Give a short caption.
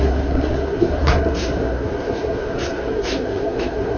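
Stanley BC25BS battery charger charging a car battery, giving a faint steady hum. A scatter of light clicks and taps runs over it.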